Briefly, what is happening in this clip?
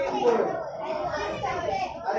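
Many children talking at once: busy classroom chatter with overlapping young voices.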